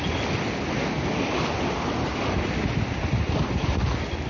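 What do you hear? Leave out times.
Sea waves washing steadily.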